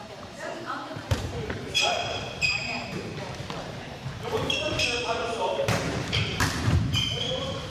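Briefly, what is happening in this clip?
A volleyball being struck by hands and bouncing on a hardwood gym floor: sharp slaps and thuds many times, with players' voices and shouts echoing in the gym hall.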